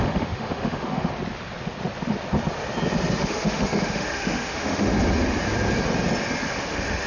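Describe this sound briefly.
Rain falling while a passenger train passes close by.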